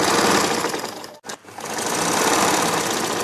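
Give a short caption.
Black classic Singer-pattern Butterfly sewing machine, driven by an electric motor, running fast as it stitches through a thick bedcover and its silicone fibre filling.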